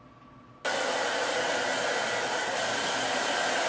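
Handheld hair dryer running, a steady rush of air that starts suddenly a little under a second in and holds even.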